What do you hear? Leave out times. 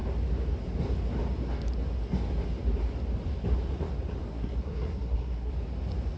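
Hankyu train car's interior running noise as it rolls into a station and slows.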